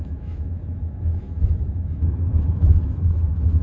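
Low, steady road rumble inside the cabin of a moving car.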